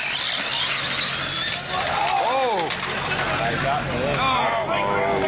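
1/10-scale electric RC drag car launching off the line: a sudden burst of noise with a rising high-pitched whine for about two seconds as it runs down the strip. People's voices calling out follow from about two seconds in.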